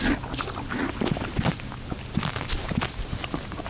Recording of a horse grazing a grass in a field